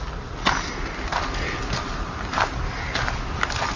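Footsteps on bare dirt: a few faint, unevenly spaced steps, about one every second, over a low steady outdoor background.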